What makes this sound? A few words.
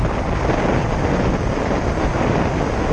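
motorcycle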